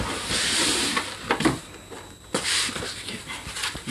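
Cardboard packaging being handled as a box is closed up: hissy rustling and sliding of cardboard, with a few light knocks.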